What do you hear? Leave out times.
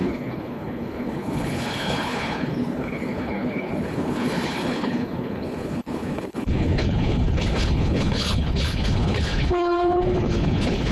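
CR Rajdhani Express running at speed, heard from on board: steady rumble of the wheels on the rails with irregular clatter and brief squeals.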